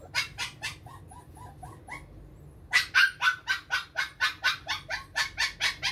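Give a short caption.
Puppy licking and smacking at the tip of an oral syringe as it is fed liquid dewormer.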